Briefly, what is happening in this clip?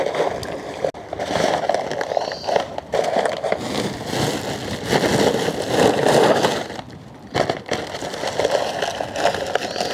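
Dried corn husks crackling and rustling as they are handled and pressed down into a bucket of water to soak for tamales, with some sloshing of the water.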